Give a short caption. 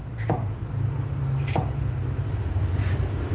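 Kitchen knife chopping chayote on a thick round wooden block.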